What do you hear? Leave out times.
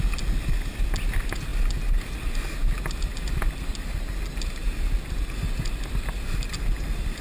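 Mountain bike riding over a dirt forest trail: wind rumbling on the microphone, with scattered short clicks and rattles from the bike over the rough ground.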